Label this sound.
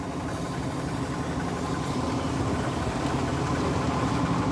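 truck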